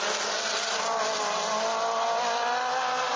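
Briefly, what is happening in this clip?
Autocross special-class buggies (Spezialcross cars) racing on a dirt track, their high-powered engines revving hard.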